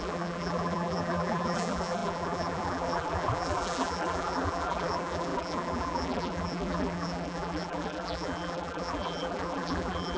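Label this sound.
diesel train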